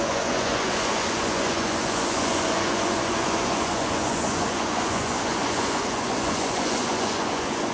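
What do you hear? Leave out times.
Steady roar of motorway traffic, the tyres and engines of passing cars and lorries.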